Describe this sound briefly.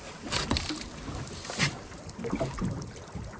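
Wind gusting over the microphone aboard a small boat drifting at sea, with water against the hull and a few light knocks and clicks.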